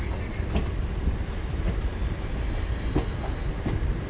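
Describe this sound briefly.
Indian Railways LHB passenger coaches rolling past close by, wheels clattering over the rail joints.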